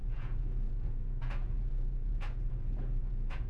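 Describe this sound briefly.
GE Spacemaker DSKS333E laundry dryer running, with a steady low hum from the tumbling drum and motor.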